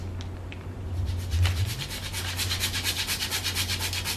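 Whole nutmeg grated on a fine rasp grater: quick, even scraping strokes, about five a second, that start about a second in after a few light clicks.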